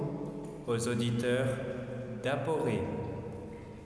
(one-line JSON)
{"title": "Seraing, Belgique - Abandoned tank", "date": "2017-03-18 17:40:00", "description": "In the abandoned coke plant, I'm explaining the factory process in a ammonia tank.", "latitude": "50.61", "longitude": "5.53", "altitude": "67", "timezone": "Europe/Brussels"}